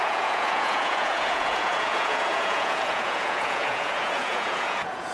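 Football stadium crowd cheering, heard in television broadcast audio: a loud, sustained roar as the crowd goes up, easing slightly near the end.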